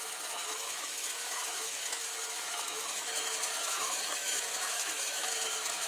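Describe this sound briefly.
Transparent plastic Haynes model four-cylinder engine running, its moving pistons, valve gear and belt-driven fan making a steady, dense plastic clatter of small clicks.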